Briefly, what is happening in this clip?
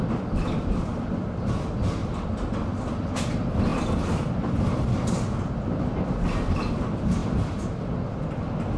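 Tram running along its rails: a steady low rumble of wheels and running gear, with scattered short clicks and knocks from the wheels passing over rail joints and track pieces.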